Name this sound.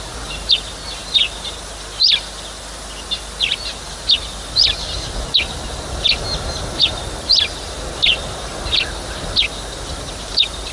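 bird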